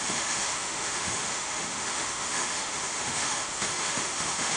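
Garden firework fountain spraying sparks with a steady hiss.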